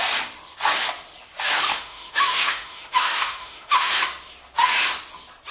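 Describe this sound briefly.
A large latex balloon being blown up by mouth.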